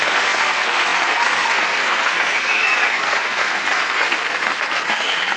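Studio audience applauding steadily, easing off a little toward the end.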